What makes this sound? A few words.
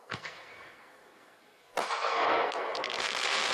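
firework shell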